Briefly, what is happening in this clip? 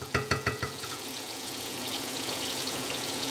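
Minced meat frying in oil with onions and tomatoes in a pot.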